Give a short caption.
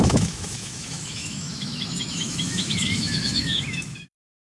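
Wings flapping and reeds rustling as a cuckoo and reed warblers struggle at the warblers' nest, with many short sharp chirps throughout.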